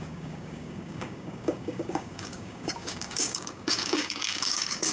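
Kibble rattling and clicking inside a hard plastic treat ball as a dog noses and pushes it around. Scattered clicks and knocks, with a sharp knock about three and a half seconds in and denser rattling after that.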